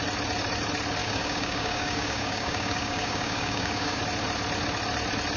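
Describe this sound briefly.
Scania DC16 V8 diesel engine idling steadily.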